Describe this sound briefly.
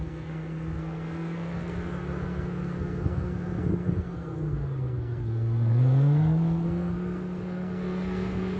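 Off-road 4x4's engine revving hard as it ploughs through deep snow, its wheels throwing up snow. The revs fall and rise several times in quick succession.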